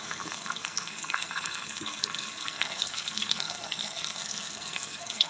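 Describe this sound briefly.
Milk being poured into a pan of cooked mutton: a steady stream of pouring liquid with small crackles.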